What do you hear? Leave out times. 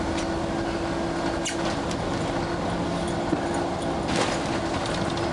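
Bus running along the road, heard from inside the cabin.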